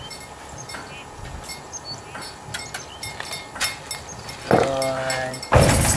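Horse's hooves on a trailer floor: scattered light knocks as she shifts her feet, a sharp knock near the end of the fifth second, then a loud clatter of hooves on the trailer floor in the last moments as she scrambles.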